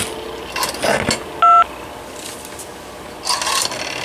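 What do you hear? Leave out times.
Rotary dial of a vintage Western Electric desk telephone being wound and released for several digits in a row, each return a short whirr with clicks, as the phone dials out in a working test. Before the dialling, a few sharp knocks and clicks from the handset being lifted and handled.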